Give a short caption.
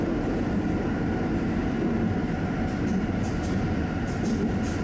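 Sendai Subway Tozai Line 2000 series train running between stations: a steady rumble of wheels on rail under a motor whine.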